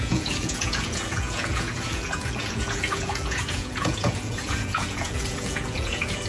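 Water splashing and dripping in a stainless steel bowl as fish are washed by hand, with irregular small splashes and light clicks throughout.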